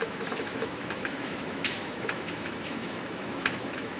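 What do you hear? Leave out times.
Light rain falling outside a glass door.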